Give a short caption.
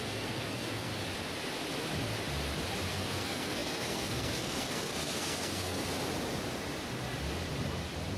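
Ocean surf washing onto a sandy beach.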